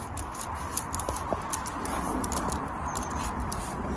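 Light handling sounds of a cloth wiping a reacher stick dry, with a few small ticks and taps, over a steady outdoor background hiss.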